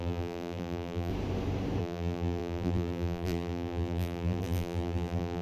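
Steady mechanical hum with a few faint clicks a little past halfway through.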